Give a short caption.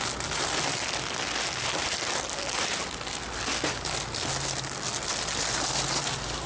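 Packaging of a packed saree crinkling and rustling as it is torn open and the saree unwrapped, a dense run of irregular crackles.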